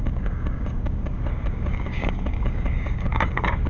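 Handling noise from a handheld camera being moved over comic book pages: faint scattered clicks and rubbing over a low steady hum.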